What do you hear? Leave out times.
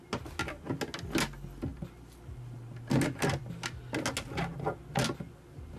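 Leopard gecko moving over paper towel and into a terracotta hide.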